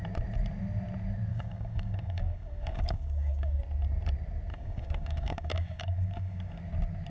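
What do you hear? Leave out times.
Wind rushing over an action camera's microphone in flight under a tandem paraglider: a steady low rumble, with scattered sharp clicks and taps.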